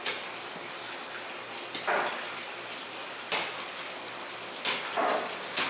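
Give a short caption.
Fish-market ambience: a steady hiss of running water or rain, broken by about fifteen sharp knocks and metallic clatters at irregular intervals, most of them in the first two-thirds.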